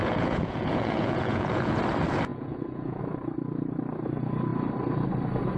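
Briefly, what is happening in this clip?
Mil Mi-8 helicopter hovering, its twin Klimov turboshaft engines whining steadily under the beat of the main rotor.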